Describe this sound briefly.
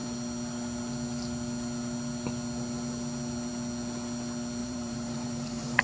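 Steady electrical hum, with a thin high whine above it, from a PWM circuit pulsing current from a battery charger into a car battery; the hum is the sign that power is going through the circuit.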